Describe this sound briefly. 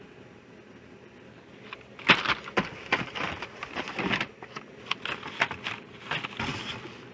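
Blister-card packs of die-cast toy cars being handled: plastic bubbles and card backs crinkling and clacking against each other.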